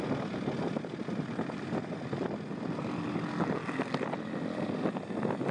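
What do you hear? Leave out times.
Racing lawnmower's engine running at speed as it laps the track, a loud, steady engine sound.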